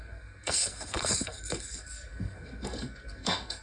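Handling noise close to the microphone: a few sharp knocks and short clatters as small objects and a card are picked up and set down, with a low steady hum beneath.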